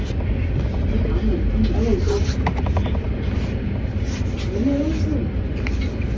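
Raw corn starch being chewed, with a quick run of small squeaky crunching clicks about three seconds in, and hands rubbing the powder off the fingers. Two short hummed 'mm' sounds of enjoyment come through, near two seconds and near five seconds.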